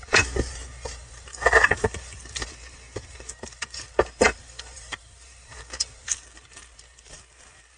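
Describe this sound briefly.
Handling noise from a radiator with two plastic-framed fans being turned over on a tabletop: scattered clicks and knocks.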